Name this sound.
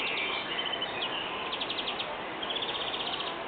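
animal calls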